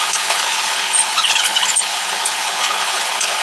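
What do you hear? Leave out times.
Oslo metro train running along the track: a steady mechanical hum with a few held tones, broken by a stream of sharp clicks and knocks from the wheels on the rails.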